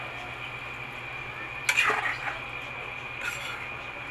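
A spatula stirring wet eels and squid in a coated cooking pot: a loud clatter of scraping and knocking against the pot about two seconds in, and a smaller one about three and a half seconds in, over a steady background hum.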